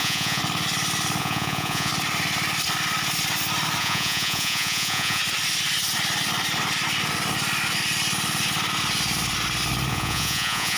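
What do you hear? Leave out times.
Compressed air hissing steadily from an air-hose nozzle as it blows dust off a tractor engine, with a steady machine hum underneath.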